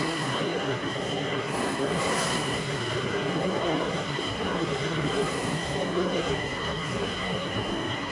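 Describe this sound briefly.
Metro train running through a tunnel, heard from inside the passenger car: a continuous rumble with a steady high-pitched whine.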